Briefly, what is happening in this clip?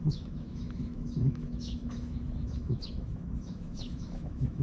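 Small birds chirping throughout.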